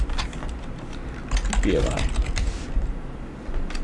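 Typing on a computer keyboard: a run of irregular key clicks as a short line of code is entered.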